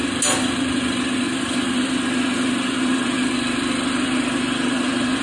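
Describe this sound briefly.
Steady engine hum, like an idling motor, with two sharp metallic clanks of a metal gate.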